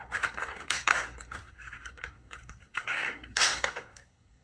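Plastic clicks, creaks and short scraping crackles as a Bachmann HO F7 locomotive's plastic body shell is forced down over its chassis and crammed wiring. The loudest cracks come about three to four seconds in, and they sound a bit breaky.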